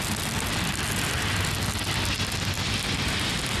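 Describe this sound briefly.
Steady city street ambience: a constant low traffic rumble under an even hiss.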